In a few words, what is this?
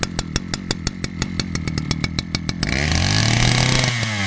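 chainsaw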